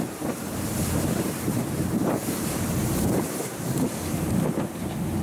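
Wind buffeting the microphone on the open deck of a sightseeing boat under way, in gusts, over the boat engine's steady low drone and the rush of water along the hull.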